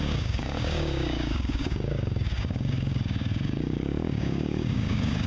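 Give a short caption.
Off-road dirt bike engine revving up and down as the bike rides through a shallow creek, with water splashing around the wheels.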